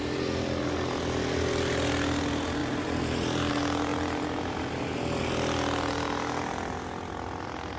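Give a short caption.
Several go-kart engines running as the karts race around the circuit, their pitch rising and falling as they accelerate and slow through the corners.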